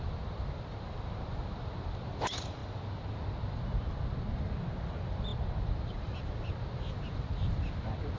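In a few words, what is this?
golf shot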